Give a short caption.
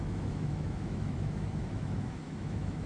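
Harbour ferry under way: the engines' steady low drone over the rush of the churning wake, with wind on the microphone.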